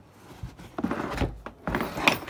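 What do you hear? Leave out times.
A moulded plastic hard carrying case being unlatched and opened: a quick run of clicks and knocks.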